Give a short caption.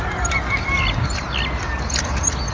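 Outdoor ambience.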